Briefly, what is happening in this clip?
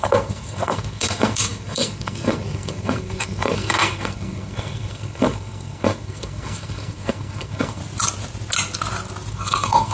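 A person biting and chewing something crunchy close to the microphone: sharp crunches at irregular intervals, with quieter chewing between them.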